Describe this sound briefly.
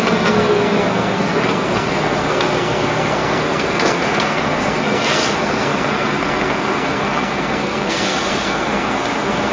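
Scania N94UA articulated city bus heard from inside while under way.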